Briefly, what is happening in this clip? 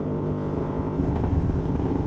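Harley-Davidson Sportster's air-cooled V-twin engine under way: its pitch climbs as the bike accelerates and drops back at each gear change, several times over.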